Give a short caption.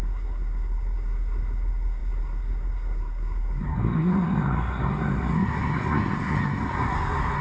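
Jet ski running flat out over open water, with loud gusting wind and spray buffeting the microphone.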